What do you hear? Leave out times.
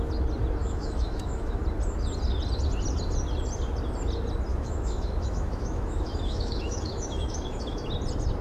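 Many small birds chirping and twittering in repeated bursts over a steady low rumble of wind and riding noise from a moving bicycle.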